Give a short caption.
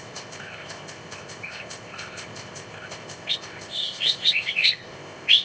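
Caged red-whiskered bulbuls chirping in short bursts of quick rising and falling notes.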